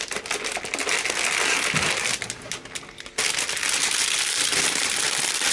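Clear plastic bags wrapped around plastic model-kit parts runners crinkling as they are handled and lifted out of the box. There is a short lull about two and a half seconds in, then louder crinkling.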